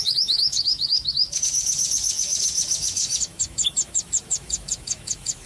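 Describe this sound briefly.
Bird-lure recording of minivet and velvet-fronted nuthatch calls.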